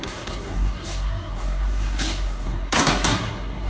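Metal clicks and clinks of a wrench and parts being worked at the shaft end of a diesel injection pump, with a longer rattling scrape about three seconds in, over a steady low rumble.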